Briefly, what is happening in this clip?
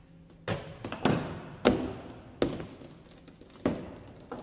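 About ten sharp cracks and pops at irregular intervals, each ringing out briefly: the Chevrolet Camaro's roof structure giving way as a steel plate is pushed down onto it in a roof-crush test.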